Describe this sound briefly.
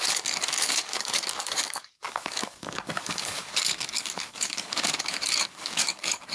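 Hand rummaging through a fabric pencil case full of coloured pencils, the pencils clattering and clicking against one another amid rustling cloth.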